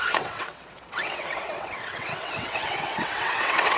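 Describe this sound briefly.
Thunder Tiger EB4 G3 RC truck's stock brushless electric motor whining, its pitch rising and falling again and again with throttle bursts, over the noise of its tyres churning gravel and dirt.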